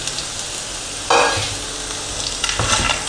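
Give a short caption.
Oil sizzling gently in a frying pan with dals, ginger and cashew nuts, as a wooden spatula stirs and scrapes against the pan.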